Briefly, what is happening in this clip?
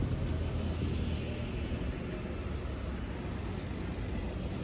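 Steady city street traffic rumble, with a double-decker bus and cars running by.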